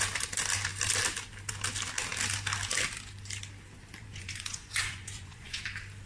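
A small packet of vanilla sugar crinkling as it is torn open and emptied over a steel mixing bowl, in crackly bursts for about three seconds, then a shorter rustle about four and a half seconds in.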